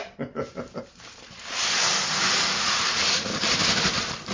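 Dry rice poured from a sack into a plastic bucket: a few sharp handling knocks in the first second, then a steady hissing rush of falling grains from about two seconds in.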